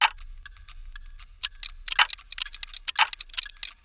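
Clock ticking: a run of sharp ticks with a few louder clicks, coming thicker and faster toward the end, over a faint low hum.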